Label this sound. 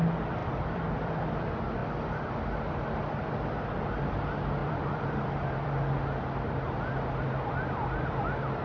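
siren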